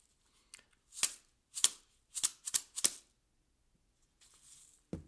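Plastic spice jar shaken as a home-made shaker: the dried spices rattle inside in a handful of short, crisp shakes. Near the end there is one low thud.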